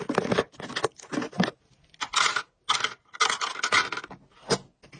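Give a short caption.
A string of close-up handling sounds: soft tissue rustling and tearing, and plastic clicks and taps, coming in short bursts with brief silences between.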